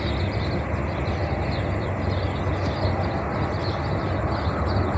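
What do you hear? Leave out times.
Insects chirping steadily in fast, dense pulses, over a faint low background hum.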